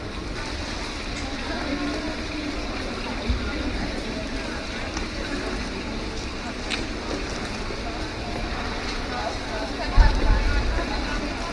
Marktplatz in Tübingen (ohne Wochenmarkt): Stimmen von Einheimischen und Touristen, Brunnen, Rathaus-Glockenspiel, Glocken verschiedener Kirchen in der Nähe.
Marketplace in Tübingen (without weekly market): Voices of locals and tourists, fountains, town hall glockenspiel, bells of various churches nearby.
Baden-Württemberg, Deutschland, 17 September, 12:00